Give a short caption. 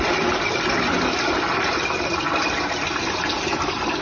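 Epsom salt and distilled water solution pouring from a stainless steel stock pot through a funnel into a plastic gallon jug.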